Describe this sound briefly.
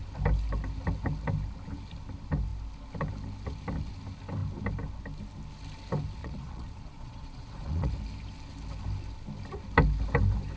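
Water sloshing and lapping against the hull of a small boat under way, over a steady low rumble, with irregular light knocks and ticks throughout.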